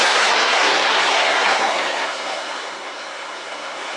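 Sea waves breaking and washing over a rocky shore, a loud rush that swells in the first two seconds and then recedes to a softer wash.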